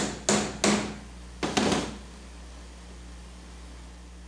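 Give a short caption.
Tack hammer driving tacks through canvas into a wooden stretcher bar.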